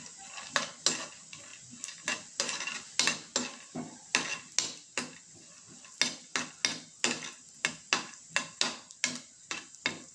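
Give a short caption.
A metal spoon stirring and scraping cashew nuts around a nonstick frying pan as they roast in ghee.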